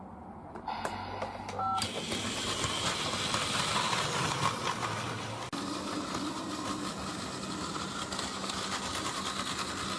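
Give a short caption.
Battery-powered Plarail toy train (Hakone Tozan 3000-series 'Allegra' model) running on plastic track: a steady small-motor whir with the rattle of wheels and gears.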